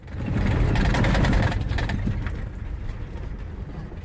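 Off-road safari vehicle driving on a dirt track, heard from inside the cabin: a low engine and road rumble with rattling noise, loudest in the first second and a half, then easing.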